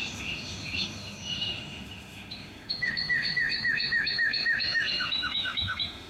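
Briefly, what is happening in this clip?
Songbirds singing.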